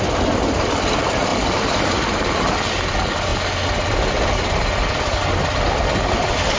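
Motorboat engine running steadily, a continuous low rumble with an even wash of noise over it.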